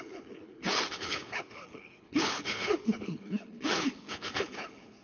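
A man weeping: a string of choked sobs and gasping breaths in broken bursts that interrupt a Quran recitation, the reciter overcome mid-verse.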